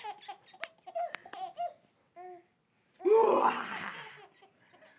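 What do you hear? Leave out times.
Baby laughing.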